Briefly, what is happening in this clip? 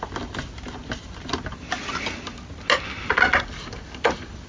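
A small screw being turned by hand into the brass hinge of an antique wooden box: faint creaks and scattered small clicks.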